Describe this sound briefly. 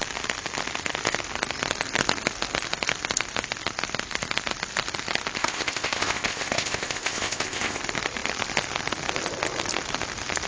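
Steady rain falling on a wet road and pavement, thick with close raindrop ticks.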